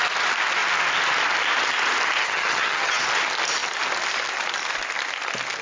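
Studio audience applauding, a dense steady clapping that dies down over the last couple of seconds.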